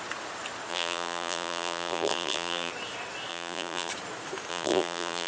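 Steady outdoor background hiss with a faint high insect drone, broken by a few sharp clicks and taps of utensils on dishes, about two seconds in and again near four and five seconds.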